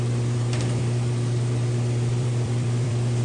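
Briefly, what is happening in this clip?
A steady low electrical hum in the background, unchanging throughout, with a few very faint ticks.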